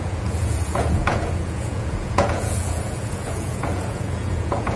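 A wet hand patting and rubbing water over a jowar bhakri on a hot tawa: soft, quiet swishes and light pats, with a faint hiss now and then as the water meets the hot dough. A faint steady low hum runs underneath.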